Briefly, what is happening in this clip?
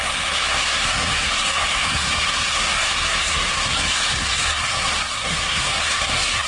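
Vladimir T-28 tractor's T-40 air-cooled diesel engine running steadily under light load while pulling a wheel rake-tedder through hay.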